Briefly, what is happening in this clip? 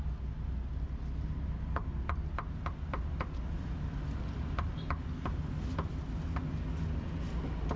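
Steady street traffic rumble.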